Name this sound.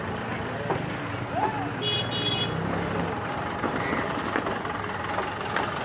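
vehicle horn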